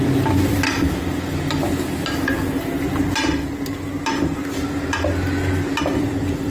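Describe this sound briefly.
Marinated chicken strips frying in oil in a stainless steel pan, sizzling, while a spatula stirs them with repeated irregular scrapes and clicks against the metal.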